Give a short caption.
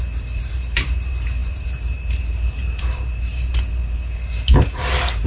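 Thick refried beans being scooped from a bowl with a serving utensil and plopped onto a plate.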